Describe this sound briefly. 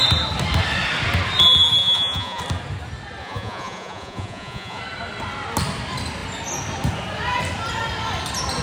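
Busy volleyball gym in a large hall: many overlapping voices of players and spectators calling and cheering, with ball hits and bounces on the hardwood floor. Several short high referee whistle blasts sound through it.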